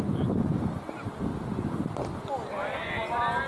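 Low rumbling outdoor noise, a single sharp knock a little over one and a half seconds in, then raised voices calling out in the last second and a half.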